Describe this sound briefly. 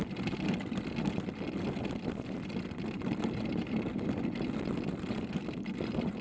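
Mountain bike rolling fast downhill over a rough gravel trail: steady tyre rumble and frame and handlebar rattle, picked up through a bike-mounted camera.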